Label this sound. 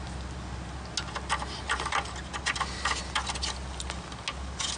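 taillight housing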